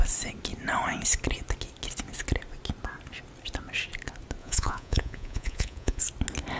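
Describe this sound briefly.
Whispering very close to a microphone, broken again and again by short, dry mouth clicks and smacks.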